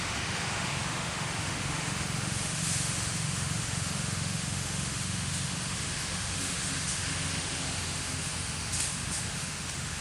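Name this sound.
motor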